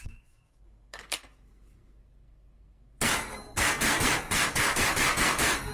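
A sharp metallic clack as the Walther-made Colt M4 OPS .22 LR rifle is loaded. A few seconds later the rifle fires a rapid semi-automatic string of about a dozen shots, roughly five a second, without a stoppage until the magazine runs empty: it now feeds and cycles with these older cartridges.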